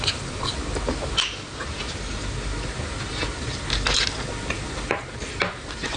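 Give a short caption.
Close-miked chewing of a mouthful of green peas cooked with taro leaves, with irregular sharp mouth clicks and smacks and a few louder clicks.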